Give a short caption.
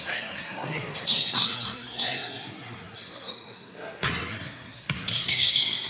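Basketball being dribbled and bounced on a hardwood gym floor during a game, with players' voices calling out, echoing in a large gymnasium.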